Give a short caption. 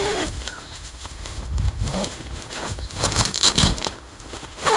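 Zipper on the door of a one-person backpacking tent being pulled open in several separate strokes, with the tent fabric rustling as it is handled.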